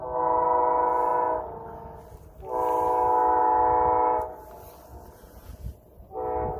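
Air horn of an approaching Amtrak GE P42DC locomotive sounding three blasts of several tones at once: one of about a second at the start, a longer one of nearly two seconds, then a short one near the end, with a low rumble beneath. This long, long, short sequence fits the opening of the standard grade-crossing warning signal.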